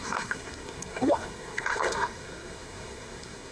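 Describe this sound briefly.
A hooked fish splashing at the surface beside a kayak.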